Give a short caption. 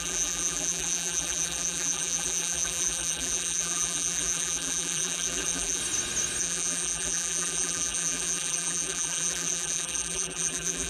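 Helicopter running, heard from inside the cabin.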